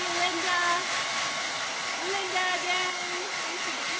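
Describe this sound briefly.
Handheld hot-air blower running steadily to dry freshly brushed chalk paint.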